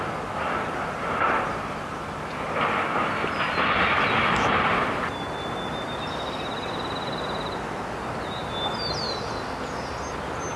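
Outdoor background noise: a few brief rushes of noise in the first half, the longest about three and a half to five seconds in, then a steadier, quieter background with faint high chirps.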